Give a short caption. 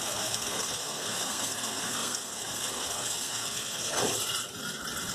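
Bathtub tap turned on and running in a steady gush of water, to rinse deep conditioner out of hair.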